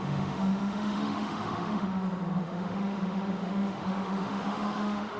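Go-karts running on an indoor kart track: a steady engine drone, as a kart comes through the corner nearby and away.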